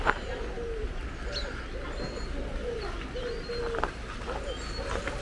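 A pigeon cooing, a run of soft low coos repeating throughout, with a couple of light clicks near the start.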